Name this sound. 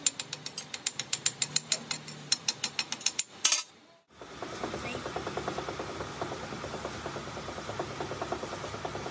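lathe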